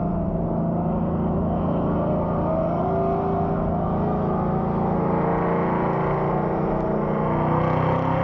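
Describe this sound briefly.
A 2015 Mustang GT's 5.0-litre V8 heard from inside the cabin: it runs steadily at part throttle.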